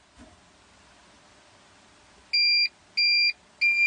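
APC battery-backup UPS beeping, the alarm it gives when it loses mains power and switches to battery: three short high beeps about two-thirds of a second apart, starting about halfway in.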